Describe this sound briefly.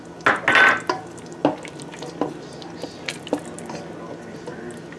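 A plastic spoon stirring tomato stew in a stainless-steel pot, scraping and clicking against the pot.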